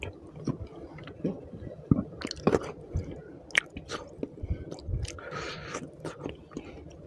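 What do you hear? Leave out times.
Close-miked eating by hand: a person chewing rice and spicy rohu fish curry with wet mouth clicks and smacks, while fingers squish and scrape the curry-soaked rice across the plate.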